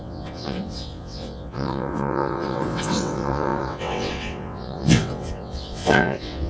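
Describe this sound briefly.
Small birds chirping over and over in the background.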